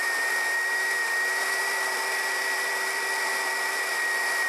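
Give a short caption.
Oreck XL upright vacuum cleaner's motor running with a steady whine. The brush roll still does not spin properly because its drive belt is burnt and cracked.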